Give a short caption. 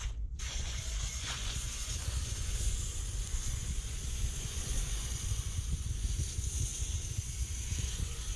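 Garden hose spray nozzle jetting water onto a metal bicycle frame, rinsing off paint stripper and loosened paint: a steady hiss of spray and spatter, with a low rumble underneath.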